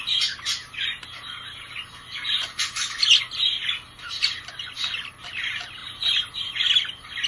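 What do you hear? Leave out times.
A group of budgerigars chattering, a rapid, unbroken stream of short chirps and warbles.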